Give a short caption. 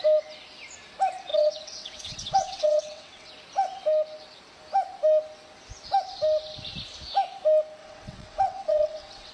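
Cuckoo calling: a low two-note hoot.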